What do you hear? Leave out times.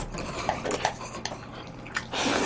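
A person slurping loudly while eating.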